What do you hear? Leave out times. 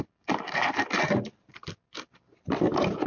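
Topps Tribute baseball card box and its wrapped packs being opened by hand.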